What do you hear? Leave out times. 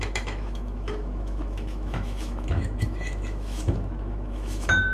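Spoon and fork clinking and scraping against plates while someone eats: irregular light clicks and knocks.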